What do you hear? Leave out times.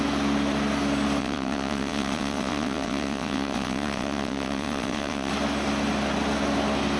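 AgustaWestland A109 helicopter running on the ground, its twin turboshaft engines and rotor giving a loud, steady hum that does not change.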